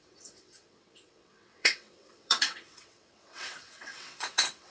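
Side cutters snipping the ends off thin battery wires: a few sharp, separate snaps.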